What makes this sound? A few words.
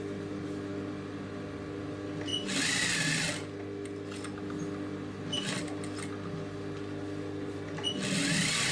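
sewing machine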